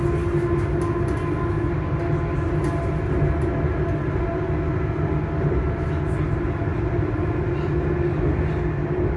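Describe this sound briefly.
Hitachi Class 385 electric train's traction motors whining steadily beneath the floor while the train runs, over a continuous rumble of wheels on the rails.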